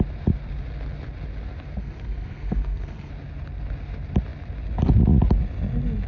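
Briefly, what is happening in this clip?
Sparklers fizzing and crackling, with several short, louder knocks and thumps.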